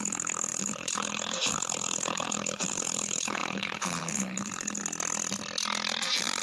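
Low, rough electrical buzz from a homemade amplifier circuit built around a BU2508AF power transistor. It wavers and breaks up, with scattered clicks and crackles, as fingers press on the transistor and its clipped-on leads.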